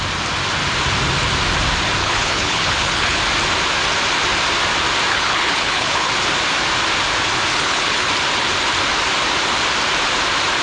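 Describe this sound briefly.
Heavy tropical rain falling steadily on grass and banana leaves.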